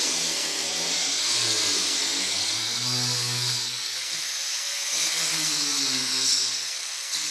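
Handheld electric power tool running against the pool floor, its motor pitch shifting up and down under load, with a gritty hiss of abrasion; the motor briefly eases off about three and a half seconds in and again near the end.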